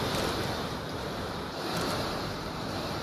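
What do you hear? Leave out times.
Violent storm wind gusting through trees, with heavy rain and wind buffeting the microphone.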